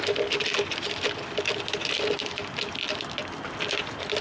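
A raccoon pawing and digging at a plastic ball-track cat toy: rapid, irregular clicking and rattling.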